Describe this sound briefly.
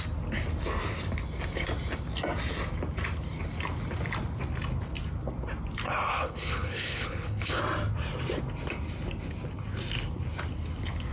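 Close-miked eating: chewing and smacking mouthfuls of pork, mustard greens and rice eaten by hand, with fingers mixing rice on a steel plate. Many small clicks run through it.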